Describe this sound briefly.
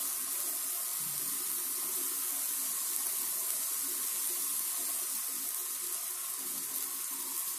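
Chopped onion, tomato, green chilli, garlic and cashews sizzling steadily in hot oil in a non-stick kadai.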